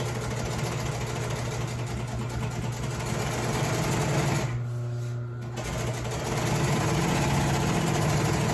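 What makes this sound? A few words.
sewing machine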